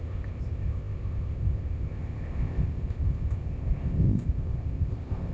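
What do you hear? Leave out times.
Inside a passenger train carriage running at speed: a steady low rumble of wheels on rail, with faint clicks and a few brief swells in the rumble.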